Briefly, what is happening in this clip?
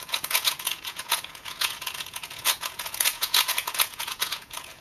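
Plastic 4x4x4 puzzle cube being turned fast by hand: rapid clicking and clacking of the layers, in flurries broken by short pauses.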